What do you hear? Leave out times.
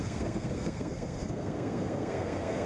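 Air Creation Pixel microlight trike in flight: wind rushing over the wing-mounted microphone, steady and loud, with the engine and pusher propeller running underneath.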